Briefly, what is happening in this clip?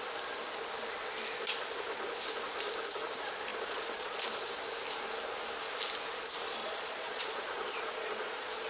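Outdoor ambience.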